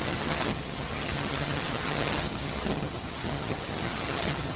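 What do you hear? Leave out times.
Strong storm winds gusting hard against the microphone and rushing through the trees as a wedge tornado passes close by, a steady roar that swells and dips with each gust.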